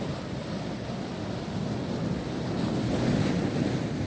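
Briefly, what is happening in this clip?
Sea waves breaking and washing over a rocky shoreline, with wind on the microphone.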